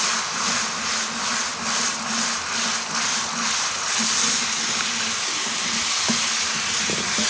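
Hot sugar syrup sizzling and bubbling in a kadhai as it is stirred into roasted gram flour with a wooden spoon for besan halwa. Quick, regular stirring strokes sound over the first half, then a steadier sizzle.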